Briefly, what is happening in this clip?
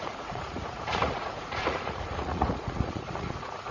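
Distant gunshots echoing over the city.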